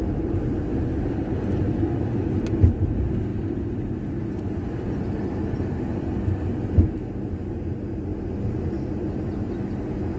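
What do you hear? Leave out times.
Steady engine and tyre rumble of a car being driven, heard from inside the cabin.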